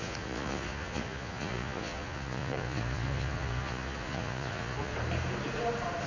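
Outdoor background noise with a low steady hum that comes in about two and a half seconds in, breaking off briefly a couple of times, and a few faint clicks.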